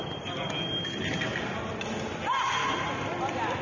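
Low background noise of a large sports hall, with one drawn-out call from a voice across the hall about two and a half seconds in.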